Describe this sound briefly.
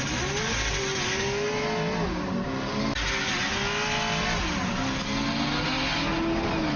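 A performance car's engine accelerating hard at full throttle, heard from inside the cabin.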